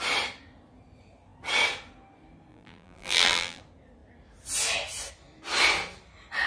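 Forceful breaths from people doing a dumbbell chest press, a sharp exhale with each rep. They come about once a second, one of them doubled.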